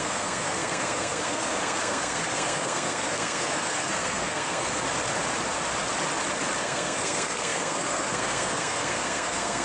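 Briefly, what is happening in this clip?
River rapids rushing steadily, white water churning over a shallow run of standing waves.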